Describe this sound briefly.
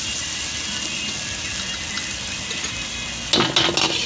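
Prawns, squid and chilli paste sizzling in hot oil in a wok, with a steady hiss.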